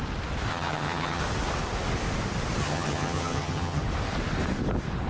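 Wind buffeting a GoPro Hero8's microphone during a downhill ski run, a steady rushing rumble, mixed with the hiss of skis sliding on groomed snow.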